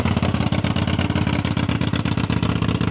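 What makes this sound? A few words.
motorcycle engine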